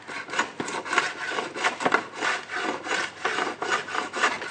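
Hand plane shaving a wooden repair plank in a quick series of short strokes, trimming the plank to fit.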